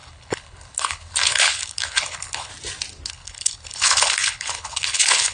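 Foil-and-paper chocolate bar wrapper crinkling in irregular bursts, fuller over the last two seconds.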